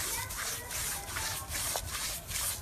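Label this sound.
broom scrubbing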